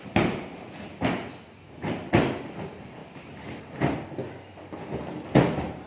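Large plastic-wrapped bales being shoved and dragged across a tiled floor: a series of short scrapes and thuds, about six of them, uneven in spacing.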